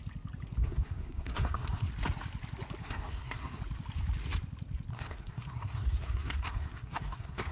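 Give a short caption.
Water sloshing and trickling as a net is worked through dense water hyacinth by people wading in a pond, with frequent sharp clicks and rustles from the plants and a low rumble underneath.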